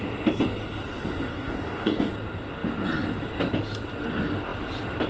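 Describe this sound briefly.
Keikyu 1500 series electric train running along the track, heard from the cab: steady rolling noise with irregular clicks and clunks of the wheels over rail joints and points, under a steady whine.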